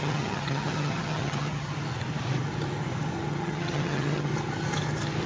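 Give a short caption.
Steady low rumble of a motor vehicle engine running nearby.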